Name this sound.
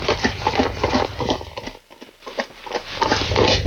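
silence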